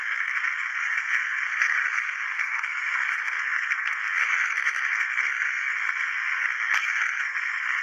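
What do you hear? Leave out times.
Steady hiss of radio static, white noise from a tabletop radio tuned between stations, unbroken throughout with only faint crackles now and then.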